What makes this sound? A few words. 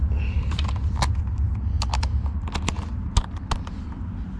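cordless drill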